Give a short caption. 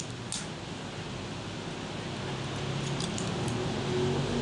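Barber's scissors snipping through lifted sections of wet hair, short metallic clicks in a few quick runs, over a steady rushing noise in the room.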